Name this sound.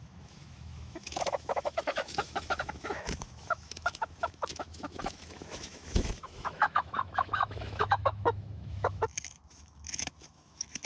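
chicken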